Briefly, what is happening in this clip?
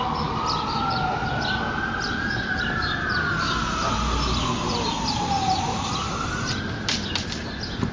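Several sirens wailing at once, their tones rising and falling in slow overlapping sweeps.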